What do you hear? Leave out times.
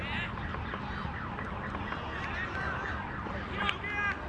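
Shouting voices of football players on an open pitch, with several short high calls that rise and fall, over a steady low rumble.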